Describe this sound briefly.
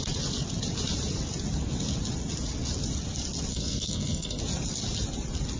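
A small tinder fire just lit in a log-cabin stack of dry sticks, crackling faintly with a few isolated ticks.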